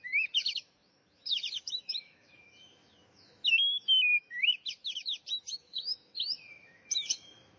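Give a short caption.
Oriental magpie-robin (kacer) singing.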